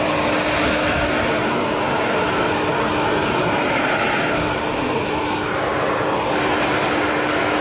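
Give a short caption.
Blow dryer running without a break, drying a chow chow's rain-wet coat: a steady rush of air over a low motor hum, the rush swelling and easing a little as the nozzle moves through the fur.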